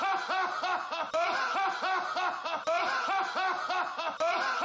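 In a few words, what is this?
laughter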